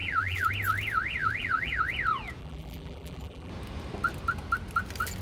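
Car alarm siren sweeping rapidly up and down, about four sweeps a second, that cuts off with a falling tone about two seconds in. Near the end comes a quick run of six short beeps.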